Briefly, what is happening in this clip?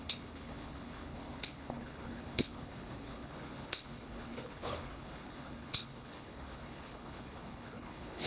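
Small bonsai scissors snipping the new shoots of a sekka hinoki cypress.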